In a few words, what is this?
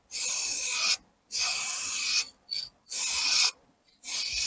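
spray can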